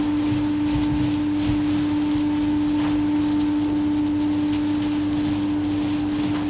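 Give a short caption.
A steady one-note hum that does not change, with faint soft rubbing of a small paint roller spreading primer over the boat's roof.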